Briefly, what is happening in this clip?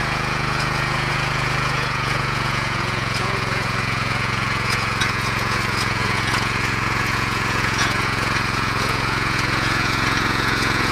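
Datsu motor hoe (walk-behind rotary tiller) engine running steadily under load while its tines churn through soil.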